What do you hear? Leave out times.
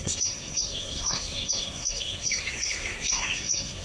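Small birds singing.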